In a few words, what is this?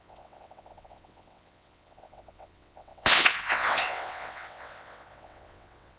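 rifle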